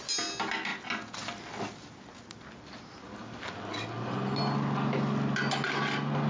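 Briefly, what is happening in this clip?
Hand hammer striking hot iron on a steel anvil, sharp ringing blows.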